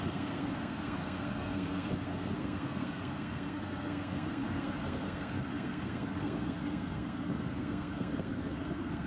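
Yanmar YH850 rice combine harvester running steadily as it cuts rice, its diesel engine and threshing machinery making a continuous drone.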